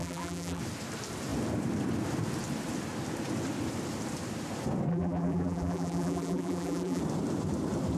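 Heavy downpour pouring steadily in a thunderstorm. About halfway through, a deep rumble of thunder comes in suddenly and rolls on for several seconds.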